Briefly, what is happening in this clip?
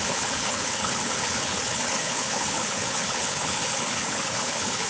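Water rushing steadily over a small concrete weir in an irrigation ditch, with a faint steady engine-like hum underneath.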